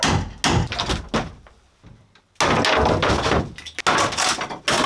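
Old wooden wardrobe being pulled apart by hand: a quick run of knocks and thuds on its boards in the first second, then, after a short lull, a loud stretch of wooden panels cracking and banging as they come loose, with more thuds near the end.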